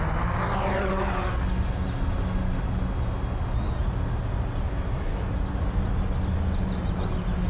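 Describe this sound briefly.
Small electric quadcopter's motors and propellers buzzing as it takes off and flies.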